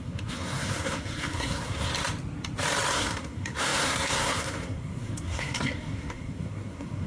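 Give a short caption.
Lego Technic parts being handled.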